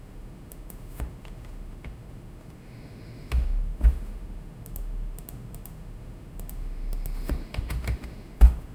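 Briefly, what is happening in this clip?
Computer keyboard typing and mouse clicking: irregular sharp clicks.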